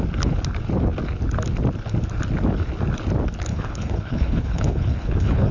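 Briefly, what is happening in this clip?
Wind buffeting the microphone while a mountain bike rolls along, making a steady low rumble. Over it, a 29x2.6 Maxxis Minion DHR II tire crunches over gravel, with small stones clicking all the way through.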